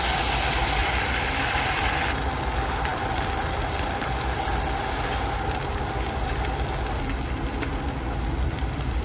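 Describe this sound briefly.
Food sizzling in a frying pan while it is stirred, as a steady hiss.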